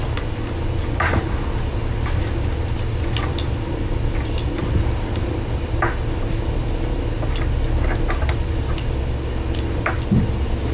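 Irregular light clicks and taps of kittens pawing and nosing a small plastic webcam set on a can, over a low steady room hum. The sharpest taps come about a second in, about six seconds in and near ten seconds.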